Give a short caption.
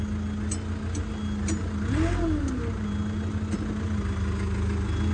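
Iseki TR633 tractor's diesel engine running steadily as the tractor is driven along.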